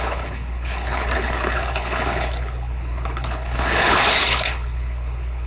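Dry penne pasta rattling and sliding out of a cardboard box into a pan of water. The pour is loudest for about a second, around three and a half seconds in.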